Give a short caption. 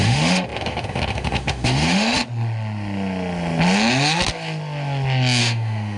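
A BMW F82 M4's twin-turbo straight-six, run through an ARMYTRIX aftermarket exhaust, revved hard again and again while the car stands still. Each rev shoots up and falls away, with sharp cracks at the top of several.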